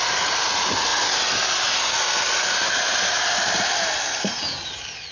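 Small handheld electric power tool running steadily at full speed, then switched off about four and a half seconds in and winding down with falling pitch.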